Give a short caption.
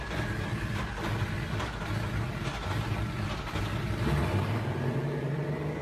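The twin-engine, twin-turbo VR12 of a VW Golf Mk3 bimoto running with the car standing, heard from inside the cabin.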